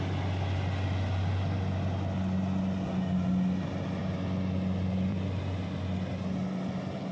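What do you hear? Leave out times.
Kubota DC-70 rice combine harvester running steadily while it cuts standing rice: a constant low engine hum with a broad mechanical whirr over it.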